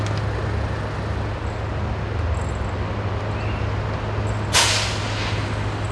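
Steady low engine hum over street noise. About four and a half seconds in comes a short, sharp hiss of released air, which fades within a second.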